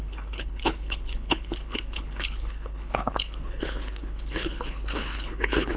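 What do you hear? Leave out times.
Close-miked biting and chewing of pan-fried lamb-intestine sausage stuffed with meat: many short, sharp mouth clicks one after another.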